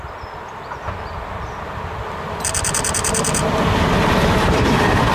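A 1700/1800-class electric locomotive hauling a Kirow rail crane wagon approaches and passes. The wheels run on the rails, growing steadily louder.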